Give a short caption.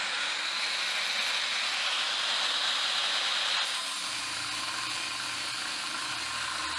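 Large Makita angle grinder running at free speed.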